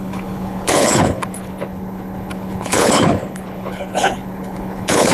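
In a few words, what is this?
rifle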